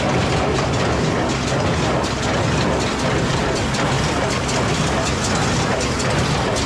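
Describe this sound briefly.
John Deere small square baler running while it picks up a windrow of hay, its pickup tines and plunger making a loud, steady mechanical clatter.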